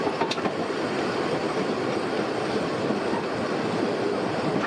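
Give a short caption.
750 mm narrow-gauge railway carriages running along the track, heard from aboard the train: a steady rumble and rattle of wheels on rails, with a few sharp clicks along the way.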